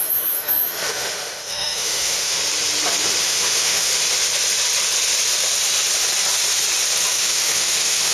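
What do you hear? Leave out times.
Railcar-mounted ballast plow dragging its steel blade through crushed-stone ballast as the car rolls along the track, a steady hiss of scraping stone over the railcar's wheels on the rails.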